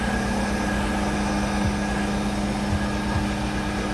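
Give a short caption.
Wood lathe running at a steady speed, spinning a wooden blank: a constant motor hum with a few steady tones and no sound of a tool cutting.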